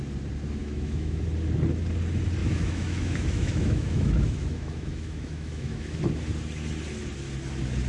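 Car engine running steadily as the car drives slowly over a muddy, rutted dirt road, heard from inside the cabin, with a loud thump from the car bouncing through a rut about halfway through.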